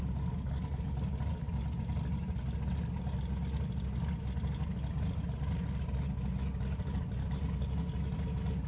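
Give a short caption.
Turbocharged Nissan 240Z drag car rumbling low and steady at the starting line.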